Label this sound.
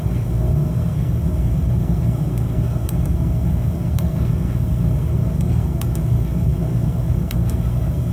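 push button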